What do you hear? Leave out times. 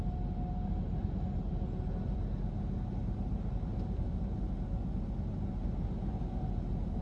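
Steady low rumble of a truck on the move, heard from inside the cab: engine drone and road noise with a faint steady whine.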